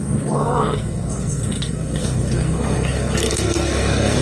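Kitten chewing fish bones, with a few sharp crunches in the second half.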